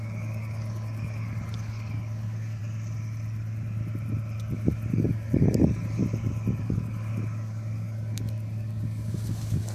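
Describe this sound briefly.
Distant John Deere 630 combine harvester's 95 hp Perkins diesel engine droning steadily while it harvests.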